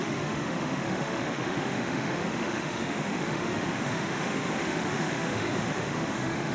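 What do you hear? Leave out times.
Large ocean surf breaking, a steady wash of noise without a break.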